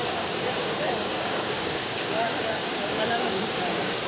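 Steady rush of a small waterfall and rapids pouring over rocks into a river, with faint distant voices.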